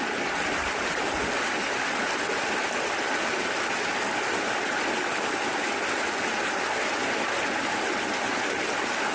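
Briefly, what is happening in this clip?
Water flowing steadily over a small spillway and splashing into the shallow creek below, a constant even rush.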